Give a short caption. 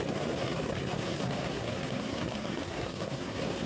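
Ravikannan 'Poppings' ground fountain firework spraying sparks.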